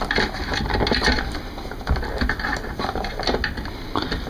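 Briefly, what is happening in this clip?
Irregular small clicks, taps and rustles of hands working drive cables onto a Samsung 850 EVO SSD in its adapter bracket, with a few louder clicks here and there.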